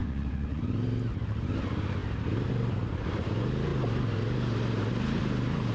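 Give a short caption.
CFMoto 450MT's parallel-twin engine running under way on an off-road trail, its note rising and falling with the throttle.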